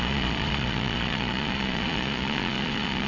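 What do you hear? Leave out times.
Dirt bike engine running steadily at cruising speed, with wind noise on a helmet-mounted camera.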